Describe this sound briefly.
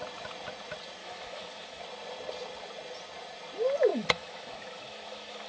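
Underwater sound among bottlenose dolphins.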